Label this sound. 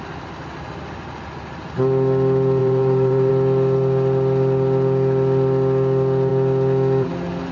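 ship horn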